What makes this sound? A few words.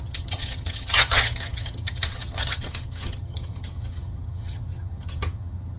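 booster pack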